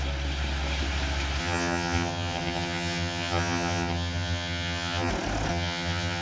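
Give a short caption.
Truck-mounted drum wood chipper running under its diesel engine as logs are fed into its spiked rollers: a steady, deep engine drone with a noisy hiss of the chipping on top, shifting in pitch and level a few times.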